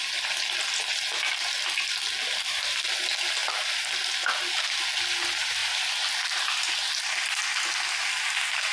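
Bread slices deep-frying in hot oil in a pan: a steady sizzle with scattered small pops and crackles, and one sharper pop about halfway through.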